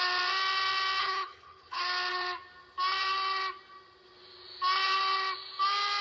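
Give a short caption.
Steam-locomotive whistle from the onboard sound system of a Lionel Legacy brass hybrid O-scale 4-4-0, played through its small built-in speaker. It sounds six blasts: two long, three short.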